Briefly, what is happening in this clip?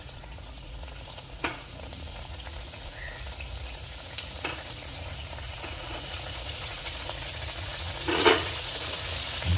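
Chicken vadas deep-frying in hot coconut oil: a steady sizzling and bubbling that grows a little louder as more vadas go into the pan. A few sharp clicks are scattered through it.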